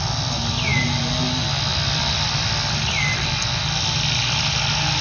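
Steady outdoor background noise with a low rumble, and a short high falling chirp heard twice, about two seconds apart.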